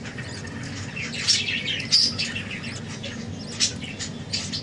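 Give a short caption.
Budgerigars chattering and squawking.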